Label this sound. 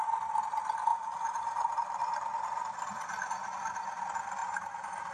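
model train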